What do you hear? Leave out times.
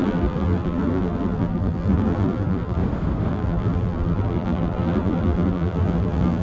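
Wind rushing over an action camera's microphone during a tandem paraglider flight: a steady, loud rumble of airflow.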